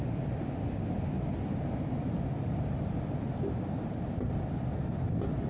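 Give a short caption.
Steady low rush of breaking ocean surf mixed with wind buffeting the microphone.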